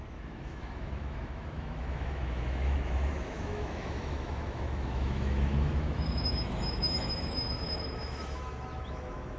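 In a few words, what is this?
vehicle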